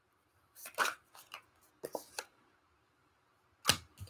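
A deck of tarot cards being shuffled by hand: short, crisp card snaps in small clusters about half a second apart, with a sharper snap near the end.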